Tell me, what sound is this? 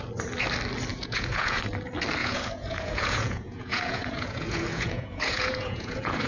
Sound effects > Human sounds and actions
The sound of walking in the garden, recorded from a mobile phone
Footsteps, Steps, Walking